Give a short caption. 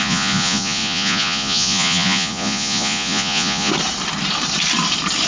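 Irregular faint clinks, knocks and scrapes of a metal tool against a cast-iron Dutch oven as hot coals are raked off its lid and the lid is worked loose.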